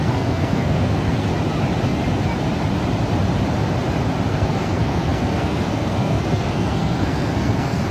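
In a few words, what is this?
rushing water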